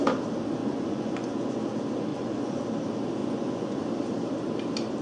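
Steady low rushing background noise with no change in level, and a few faint light clicks, about three in all, as small breaker-point parts are handled on the engine's ignition plate.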